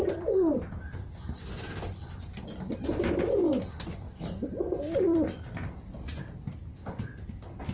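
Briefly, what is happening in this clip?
Domestic pigeons cooing over and over, in clusters of two or three calls that fall and rise in pitch, with short gaps between. A few brief bursts of noise cut in.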